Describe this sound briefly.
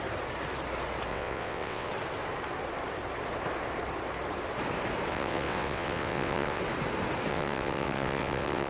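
Steady rushing of a river running high in spring ice drift, carrying ice floes.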